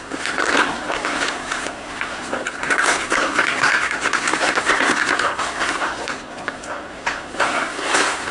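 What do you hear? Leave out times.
A bag crinkling and rustling as a white dry ingredient is poured from it into a plastic mixing bowl.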